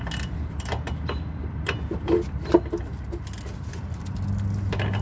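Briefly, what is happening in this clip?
Irregular metallic clicks and clinks of a 9/16 wrench working the upper bolt of a rear shock absorber as it is tightened down, over a steady low hum.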